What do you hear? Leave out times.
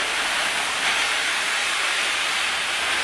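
Steam hissing steadily from the front end of 34046 Braunton, a Bulleid West Country class Pacific steam locomotive, as it stands in the platform.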